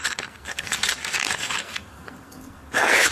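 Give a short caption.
Irregular rustling and crackling.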